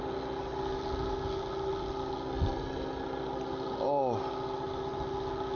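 A fishing boat's engine running with a steady hum. A single knock comes about two and a half seconds in.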